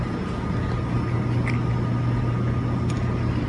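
Steady low hum of a Taiwan Railways TEMU2000 Puyuma electric multiple unit standing at the platform, its onboard equipment running. The hum drops away near the end.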